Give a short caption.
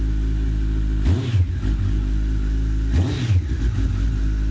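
Kawasaki ZX-14R SE's inline-four engine running through Yoshimura R77 carbon slip-on mufflers: a steady idle.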